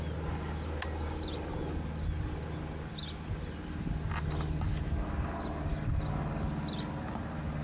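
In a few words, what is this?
road traffic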